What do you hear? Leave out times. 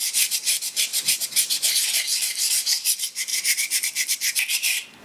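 Wet sandpaper rubbed fast and hard over a cast jesmonite terrazzo piece: a quick, even run of scratching strokes.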